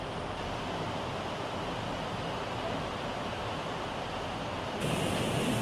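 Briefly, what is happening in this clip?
Steady rushing of flowing water, a river or stream, with no distinct events.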